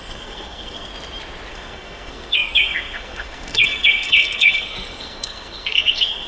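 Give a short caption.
Several songbirds singing, a varied mix of short whistled phrases and rapid trills coming one after another, over a faint steady hiss.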